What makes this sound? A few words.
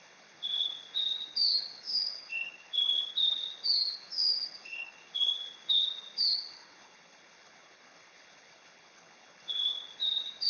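seedeater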